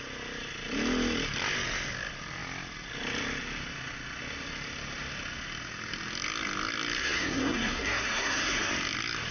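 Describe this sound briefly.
Dirt bike engine running along a trail, revving up and down as the rider works the throttle.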